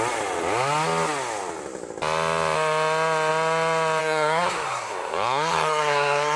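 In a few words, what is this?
chainsaw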